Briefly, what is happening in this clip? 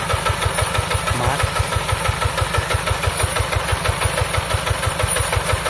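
Single-cylinder diesel engine of a converted hand tiller, powering a homemade rice harvester, running steadily with an even, regular beat.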